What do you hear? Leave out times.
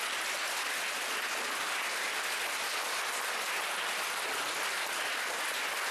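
Audience applauding.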